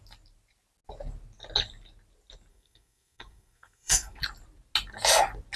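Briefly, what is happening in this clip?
Close-up chewing of rice and curry, mouth open.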